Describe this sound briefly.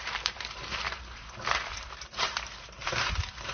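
Rice paper salad being tossed by a gloved hand in a stainless steel bowl: a continuous, uneven crinkling and rustling of the rice paper strips as they are lifted and turned over.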